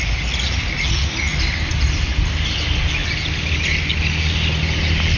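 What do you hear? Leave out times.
Small birds chirping and twittering over a steady low hum.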